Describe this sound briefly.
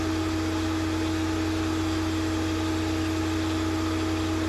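Ice-drilling rig running steadily as its auger turns and bores down into the ice, a constant mechanical drone with a steady hum.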